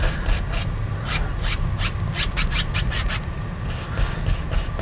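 Paintbrush bristles rubbing across oil paint on a stretched canvas in a quick series of short back-and-forth strokes, blending the water of a lake.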